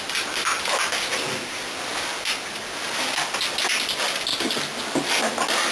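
A puppy's claws and paws on a hard floor: irregular light clicks and taps as it walks about.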